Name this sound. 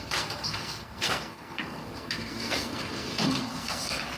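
footsteps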